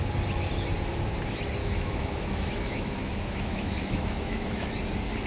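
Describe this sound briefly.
Outdoor ambience.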